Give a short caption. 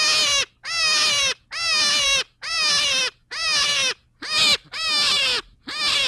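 Hare crying.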